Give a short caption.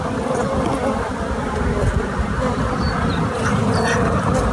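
Honeybees on an open hive frame, buzzing in a steady hum.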